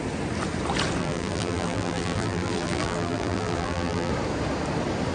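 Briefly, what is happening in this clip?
Ocean surf rolling in and breaking on the shore in a steady, continuous wash, with wind on the microphone.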